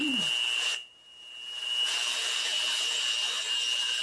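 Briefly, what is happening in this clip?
Electric hand mixer whirring, its beaters whipping a batter in a glass bowl.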